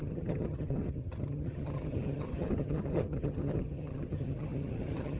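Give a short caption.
Heavy wind buffeting the microphone while a horse gallops on grass, its hoofbeats thudding in a steady rhythm under the rumble.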